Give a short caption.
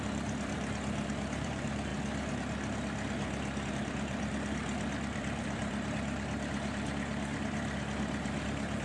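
Homemade doodlebug tractor's engine idling steadily, with no revving.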